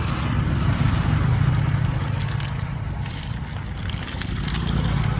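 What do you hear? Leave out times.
A cast net heavy with water weeds being hauled and dragged over grass: scattered rustling and crackling of the plants and netting, over a steady low rumble.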